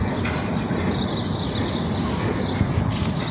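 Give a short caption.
Outdoor city ambience: a steady low background hum with birds chirping again and again in short high calls.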